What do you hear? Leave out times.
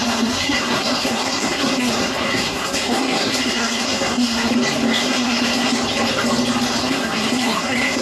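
Aquarium water running and bubbling steadily, as moved by the tank's filtration, with a steady low hum underneath.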